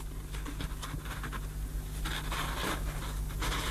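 Cloth dust bag and metal rim of a vintage Electrolux cylinder vacuum handled by hand: faint, irregular rustling and scratching with small ticks, the vacuum itself not running.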